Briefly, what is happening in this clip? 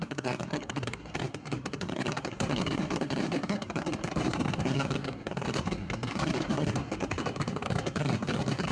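Aerial firework shells of a pyrotechnic display, bursting in rapid overlapping succession.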